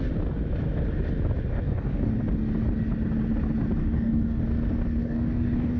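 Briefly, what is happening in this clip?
Off-road motorcycle engine running under a rider.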